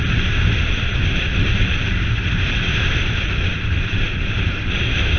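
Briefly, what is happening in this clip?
Wind buffeting a handlebar-mounted camera's microphone over the low rumble of mountain bike tyres rolling along a grass and dirt track.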